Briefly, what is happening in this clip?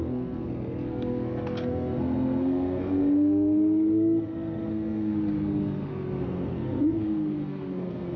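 Porsche 991.2 GT3 RS's naturally aspirated flat-six engine heard from on board the car at speed, its pitch climbing under acceleration and dropping again, over and over, as the driver goes up and down through the gears.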